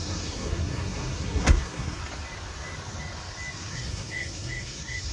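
Pickup truck door (Toyota Tacoma TRD Pro) slammed shut once, a single heavy thump about one and a half seconds in, over a steady low rumble. A faint, high beep then repeats evenly, about twice a second, through the second half.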